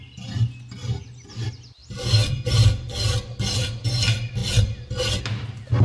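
Metal scraper scraping rust off a cast iron waffle-iron plate, in short repeated strokes at about two to three a second. A dull knock near the end.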